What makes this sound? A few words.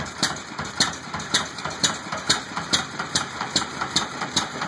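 hit-and-miss engine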